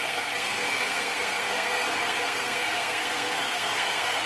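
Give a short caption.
CNC Tensilkut III's spindle running at high speed.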